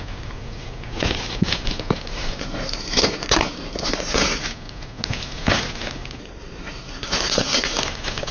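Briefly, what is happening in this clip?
Plastic wrapping film being cut with a knife and pulled off a large cardboard box, crinkling and tearing irregularly, with a few quieter stretches in between.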